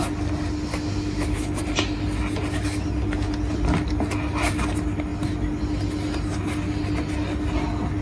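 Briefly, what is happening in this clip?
Hands handling and squeezing a New Balance FuelCell Rebel v2 running shoe close to the microphone.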